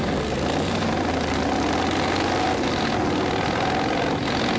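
A motorcycle engine running loud and steady.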